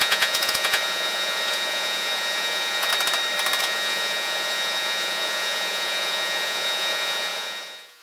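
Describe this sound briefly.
Table saw running a single dado blade: a steady whir with a high motor whine.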